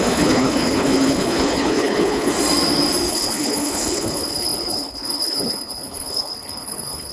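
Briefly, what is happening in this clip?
Milan Metro Line 1 train pulling out of an underground station: loud rumble of wheels on the rails with a thin, high wheel squeal.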